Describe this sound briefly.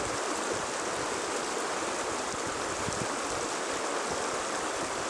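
Shallow stream flowing fast over and around rocks in a riffle: a steady, even rush of water.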